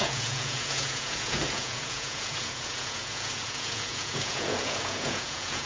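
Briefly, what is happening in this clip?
Noodles sizzling steadily in a frying pan on a gas hob as they are stirred and tossed.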